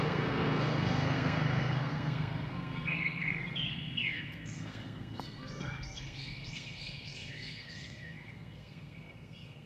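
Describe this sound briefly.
Small birds chirping in short repeated calls.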